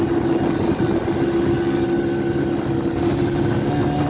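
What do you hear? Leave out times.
Trail motorcycle engine running while riding, its pitch rising and falling gently as the speed changes.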